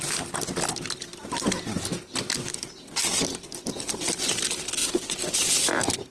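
Aluminium foil tape crinkling and crackling as it is pressed and rubbed down by hand, in many small irregular crackles. It goes briefly quiet a little after five and a half seconds in.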